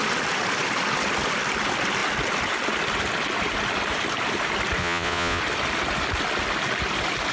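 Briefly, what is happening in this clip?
Shallow brook running and splashing over rocks.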